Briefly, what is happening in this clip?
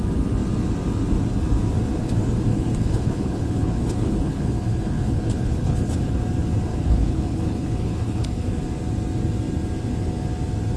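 Airliner cabin noise during takeoff.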